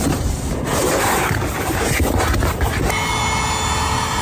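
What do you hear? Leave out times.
Rustling of tent fabric and gear.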